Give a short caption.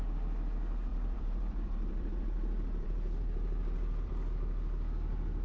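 Peterbilt 340 truck's diesel engine idling steadily in neutral, heard from inside the cab.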